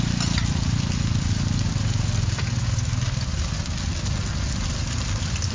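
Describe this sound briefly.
Garlic chive cakes shallow-frying in oil on a large round flat griddle: a steady sizzle, with a few light clicks of metal tongs and spatula.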